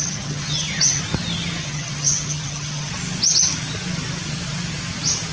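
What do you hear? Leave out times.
A bird chirping.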